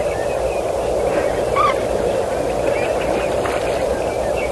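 Red-knobbed coot giving one short call, rising and falling in pitch, about two seconds in, over a steady low background noise.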